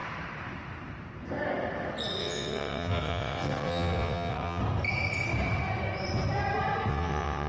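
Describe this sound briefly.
Basketball game on a hardwood gym floor: the ball bouncing as it is dribbled, sneakers squeaking in short high chirps, and players shouting. The sound echoes as in a large hall.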